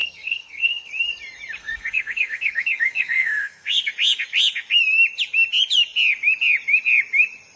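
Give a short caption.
A hwamei singing a long run of loud, varied whistled and warbled phrases.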